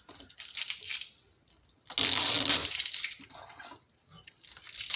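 Plastic clicks and rattles, with a loud scraping rustle lasting almost a second from about two seconds in, as a TV's plastic front bezel is handled and fitted over the screen panel.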